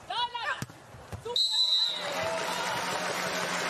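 A beach volleyball rally: a player's short shout, then a sharp smack of the ball struck about a second in. A brief high whistle follows at about a second and a half, and then a steady wash of crowd noise as the point ends.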